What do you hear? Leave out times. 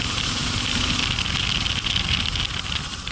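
Yamaha Ténéré 700's parallel-twin engine running as the motorcycle rides along a gravel track, with wind and tyre noise.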